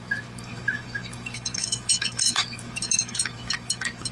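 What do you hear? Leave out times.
Domestic cat chewing small dry pieces of chicken and egg from a glass plate: irregular bursts of crisp crunching clicks with short pauses between them, and a few sharper clinks against the glass.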